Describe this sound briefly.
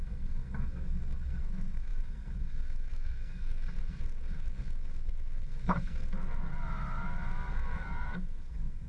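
Off-road vehicle driving along a rough gravel dirt track: a steady low rumble of engine, tyres and body vibration.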